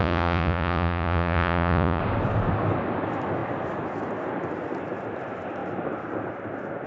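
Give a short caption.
Boeing 787-10's GE GEnx turbofans at takeoff thrust as the airliner rolls, lifts off and climbs past.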